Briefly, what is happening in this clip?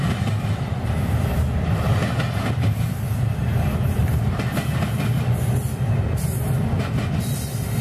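Double-stack intermodal freight train's well cars rolling past close by.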